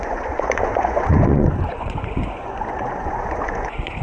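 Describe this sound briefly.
Muffled rushing and gurgling of water heard with the camera underwater, swelling louder several times.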